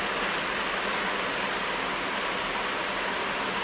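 Steady, even background hiss with no speech.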